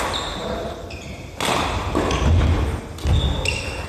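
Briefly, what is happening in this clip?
Badminton singles rally.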